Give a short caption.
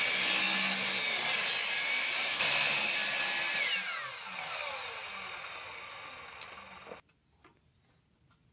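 Electric mitre saw starting up and cutting through a log, its motor whine falling away as the blade spins down. Further runs of a power tool motor follow, with steady whines, two of them winding down in falling pitch and the last cutting off abruptly.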